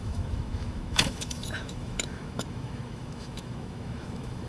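A few sharp metallic clicks and clinks of a wrench working a stuck oil drain plug on a Honda Superhawk motorcycle engine, the loudest about a second in, over a low steady rumble.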